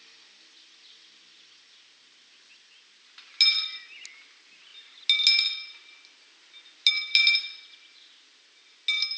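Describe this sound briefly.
Level-crossing warning bell ringing as the crossing barriers begin to lower.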